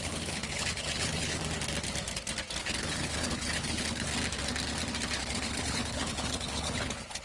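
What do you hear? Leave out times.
A Boss Hoss motorcycle's 632-cubic-inch V8 running.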